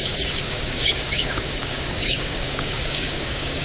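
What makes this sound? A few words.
bird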